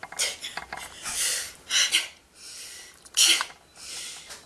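Several short, forceful breaths in quick succession, hissing in and out: people rehearsing the anti-G straining breath on the cue 'ready, hit it', a deep breath in while flexing.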